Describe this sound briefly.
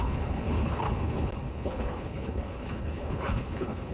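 Airliner seat's folding tray table pulled out of its armrest compartment and unfolded: four sharp clicks and knocks from its hinges and latches, over the steady low hum of the cabin.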